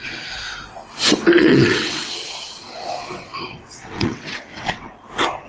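A man's nose and breath: a soft sniff, then a loud, sharp burst of breath through the nose about a second in, then several short clicks near the end.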